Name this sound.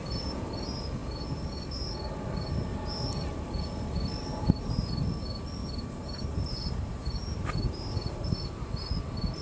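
cricket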